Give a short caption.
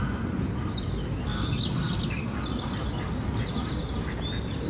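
Wild songbirds chirping and trilling in short scattered phrases, over a steady low rumble.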